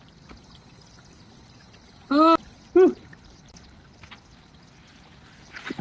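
Thin stream of water trickling down a rock gully, with scattered small knocks of hands and feet on rock. About two and a half seconds in come two short, loud cries, a little over half a second apart.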